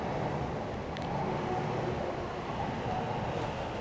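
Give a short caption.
Busy platform noise through the open doors of a Keikyu 1500 series train.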